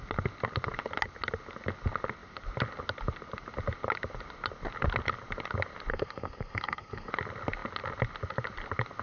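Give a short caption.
Rain in a forest: many irregular ticks and taps of drops striking the camera and wet leaves, over a steady hiss.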